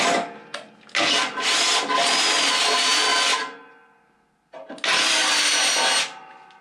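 Cordless drill boring holes through a walk-behind mower's metal deck: two short trigger pulls, then a long run with a high wavering whine from the bit in the metal, a pause, and a second shorter run about four and a half seconds in.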